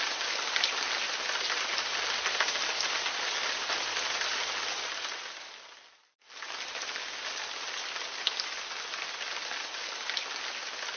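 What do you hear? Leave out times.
Steady rain falling, an even hiss with scattered drop ticks.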